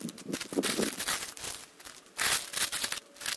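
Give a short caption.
Plastic tarp rustling and crinkling as it is handled and smoothed on the ground.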